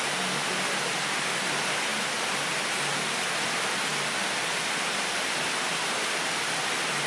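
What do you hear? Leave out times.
Steady rush of water from a surf-simulator wave ride: a fast sheet of pumped water pouring up over the padded ramp, at an even level throughout.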